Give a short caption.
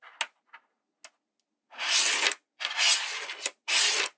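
Small magnetic balls snapping together in sharp single clicks.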